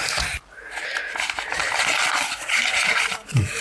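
Paper envelope rustling and crinkling as it is opened by hand and a bundle of banknotes is drawn out, with many small sharp crackles of paper.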